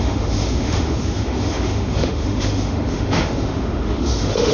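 Steady low background rumble of a small restaurant room, with a couple of faint light clicks of utensils against tableware.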